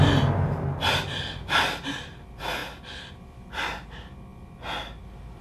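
A person gasping and panting, with short heavy breaths about once a second that grow quieter. It opens on the fading tail of a loud boom.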